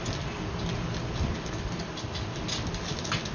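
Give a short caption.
Scattered light clicks and taps.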